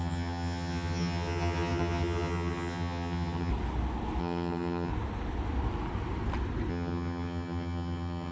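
Road traffic passing the crossing: tyre and engine noise swells to a peak about one and a half to two and a half seconds in, then fades, over a steady low rumble. A couple of faint short bird chirps come near the start.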